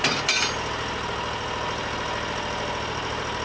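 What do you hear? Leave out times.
Engine of a Norwood portable bandsaw mill idling steadily, with scattered sharp knocks and clunks of wooden slabs being pulled off the log and handled.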